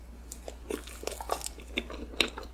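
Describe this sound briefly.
Close-miked eating of chocolate-sponge cream cake: chewing and biting with crisp, cookie-like bits crunching, and a wooden spoon cutting into and scraping the cake.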